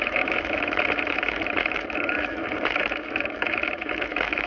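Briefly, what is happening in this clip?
Bicycle riding fast downhill on a gravel road, heard from a camera mounted on the bike: a steady rush of tyres on loose gravel and wind, with constant small clicks and rattles from the stones and the bike.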